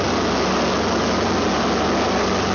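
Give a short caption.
2004 Mahindra 3510 tractor's diesel engine running steadily under load while driving a 72-inch finishing mower, its blades spinning as it mows.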